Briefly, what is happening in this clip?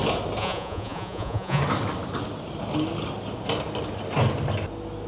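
Inmotion V14 electric unicycle being ridden through turns on concrete.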